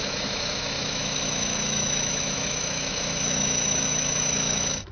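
Electric jigsaw cutting the sink cut-out through a laminate benchtop: a steady motor run with a high whine, cutting off suddenly about five seconds in.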